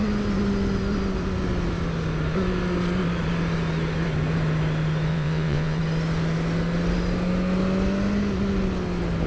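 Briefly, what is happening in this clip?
BMW S1000R's inline-four engine running at steady part-throttle on the road, its note wavering a little.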